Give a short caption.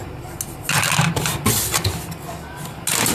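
Hard plastic toy parts being handled: a frog-on-skateboard toy and its frog figure clicking, knocking and scraping.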